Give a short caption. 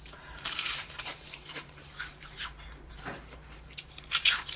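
Close-up eating sounds: chewing and biting.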